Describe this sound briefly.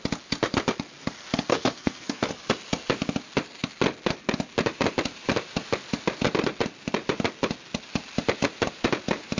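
Consumer fireworks finale.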